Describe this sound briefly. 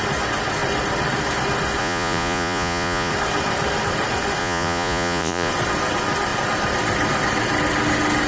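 Metal lathe running.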